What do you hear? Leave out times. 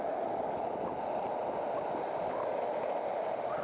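Z-Flex skateboard's wheels rolling fast down an asphalt road: a steady rolling roar that holds for most of the run.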